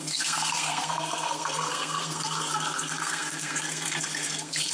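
Kitchen tap running water into a mug, with a faint tone that rises as the mug fills; the flow stops about four and a half seconds in.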